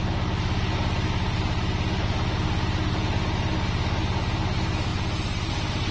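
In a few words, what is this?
band saw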